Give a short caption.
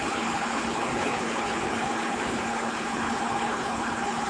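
Osaka Monorail 3000 series car running between stations, heard from inside the cabin: the steady rolling noise of its rubber tyres on the guideway, with a steady low hum and a higher whine from the Hitachi IGBT inverter-driven motors.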